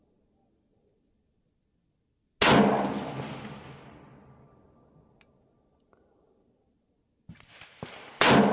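Two rifle shots from a .223/5.56 AR-15-style rifle fired about six seconds apart, each a sharp crack followed by a long echo dying away over a couple of seconds. A few faint ticks come just before the second shot.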